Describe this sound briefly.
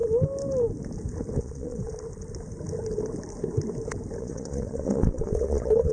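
Underwater noise picked up by a camera held below the surface over a coral reef: a steady crackling hiss over a low rumble.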